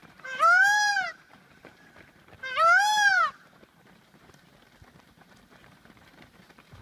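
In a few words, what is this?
peacock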